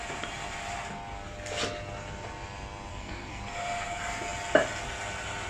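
Corded electric hair clippers buzzing faintly as they shave hair off a head, with two sharp clicks: one about one and a half seconds in and a louder one about four and a half seconds in.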